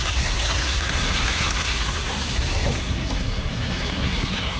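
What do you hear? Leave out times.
Two whole porgies frying in hot vegetable oil in a pan, sizzling steadily.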